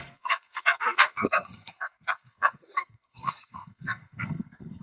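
A dog making a series of short, irregular sounds.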